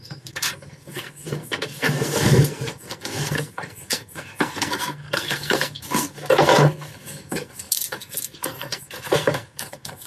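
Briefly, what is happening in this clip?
Unpacking sounds: cardboard box flaps and plastic wrapping rustling, with the knocks and clatters of parts being handled and set down on a wooden workbench.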